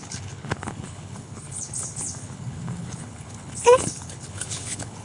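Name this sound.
puppy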